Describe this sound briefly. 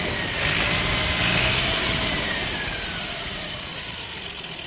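Fiat 480 tractor's three-cylinder diesel engine running hard.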